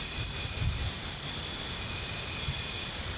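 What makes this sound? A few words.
insect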